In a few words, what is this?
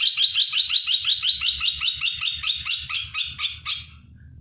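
bulbul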